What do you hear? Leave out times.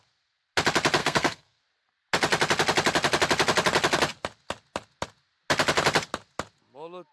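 A bipod-mounted machine gun fired in bursts: two short bursts.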